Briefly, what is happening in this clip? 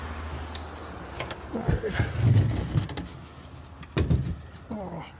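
Heavy particleboard cabinet panels being handled and shifted in a trailer: a series of knocks, thumps and scrapes of board on board.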